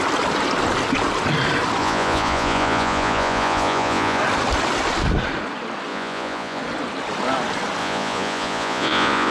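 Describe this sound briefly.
Water rushing through a breach being pulled open in a beaver dam, with scattered knocks and snaps as sticks are wrenched out and a metal bar is worked into the debris.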